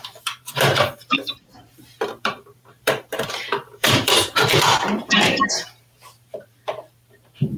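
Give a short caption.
Scattered clicks and knocks of hands working a Juki MO-1000 air-threading serger, readying it to sew a stitch.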